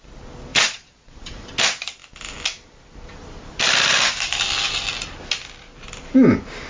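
Tokyo Marui MP7 airsoft gun, fitted with a Sound Hog mock suppressor, firing: three sharp single shots about a second apart and a fainter fourth, then a short full-auto burst about three and a half seconds in.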